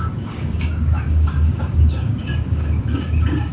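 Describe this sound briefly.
Water poured from a plastic bottle into the narrow neck of a stainless-steel vacuum-insulated drinking bottle, trickling and splashing with many small irregular clicks.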